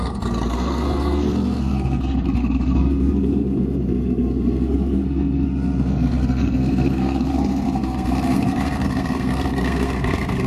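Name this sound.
car engine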